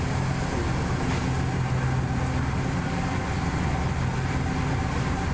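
Car engine idling, a steady low hum heard from inside the car's cabin.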